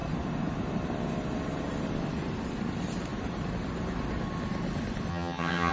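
Low rumble of an approaching train. About five and a half seconds in, the locomotive's horn sounds, a chord of several steady tones held on.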